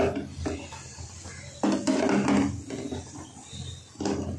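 Eggs being set by hand into a metal pot of water, giving a few soft knocks and clatters against the pot and each other, the busiest cluster about two seconds in and one more knock near the end.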